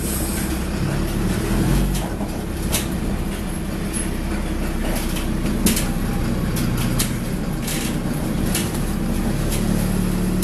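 Ikarus 405 city bus on the move, heard from inside the passenger cabin: the diesel engine running steadily, with scattered rattles and knocks from the body, the loudest knock about five and a half seconds in.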